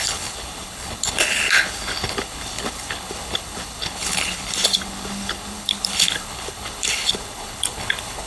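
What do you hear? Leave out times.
Chewing and biting food.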